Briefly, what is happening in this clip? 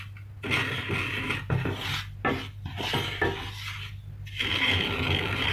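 A wooden spoon stirs and scrapes dry semolina (rava) around a frying pan as it dry-roasts in a little ghee. It makes a gritty rasping sweep in repeated strokes, with short breaks between them.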